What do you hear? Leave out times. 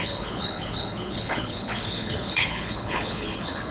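Fingers mixing rice and curry on a stainless steel plate.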